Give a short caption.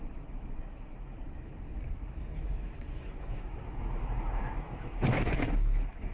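Car interior through a dashcam: a steady low road and engine rumble.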